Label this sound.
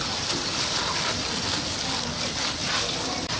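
plate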